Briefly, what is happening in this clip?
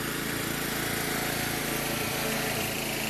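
Riding lawn mower running steadily while cutting grass.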